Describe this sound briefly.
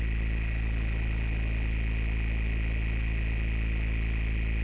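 Steady, loud hum of a camera drone's motors and propellers, picked up by its own onboard microphone.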